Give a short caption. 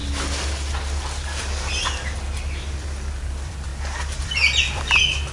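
Birds chirping.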